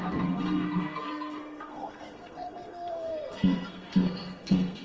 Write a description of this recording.
Descending the steps of the shrine to where the floats are assembled.